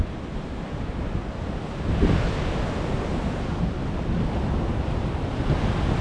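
Ocean surf washing in, with wind buffeting the microphone. The wash swells up about one and a half seconds in, and the sound drops away suddenly near the end.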